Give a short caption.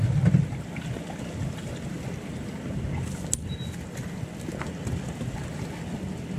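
Suzuki outboard motor running at trolling speed, with water rushing past the hull and wind on the microphone.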